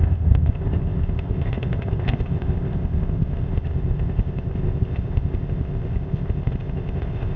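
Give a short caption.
Kawasaki Mean Streak motorcycle's V-twin engine running under way.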